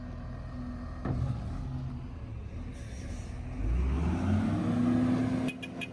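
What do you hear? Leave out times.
Front-end loader engine running.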